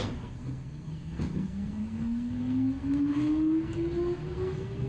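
Kintetsu 8000 series electric train pulling away, heard from inside the car: the whine of its DC traction motors under field-phase control climbs steadily in pitch as the train accelerates. A sharp clack comes just after the start.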